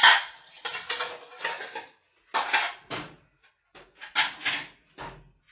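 Dishes and kitchenware clattering as they are handled and set into a wire dish rack at the sink: clusters of clinks and knocks with short gaps, the loudest right at the start.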